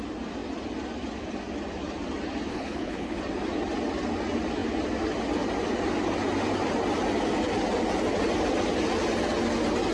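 Diesel-electric locomotive's engine running as it pulls slowly past, growing louder as its hood and radiator grilles come alongside; a steady engine note stands out near the end.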